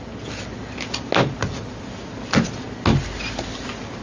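Trading cards in hard plastic top loaders being handled: three sharp clicks as they are tapped and set down, the first about a second in and the loudest, with a few fainter ticks around them.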